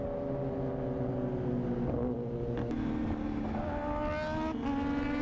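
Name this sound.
motorcycle engine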